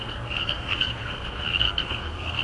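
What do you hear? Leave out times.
A chorus of frogs calling in fast, dense, repeated high pulses over a low rumble.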